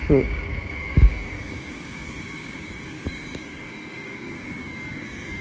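SNCF Île-de-France electric multiple unit running alongside the platform, giving a steady high whine over a low rumble. A single low thump comes about a second in.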